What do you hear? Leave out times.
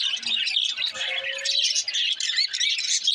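A flock of budgerigars chattering together: a dense, unbroken warble of many overlapping chirps and squawks.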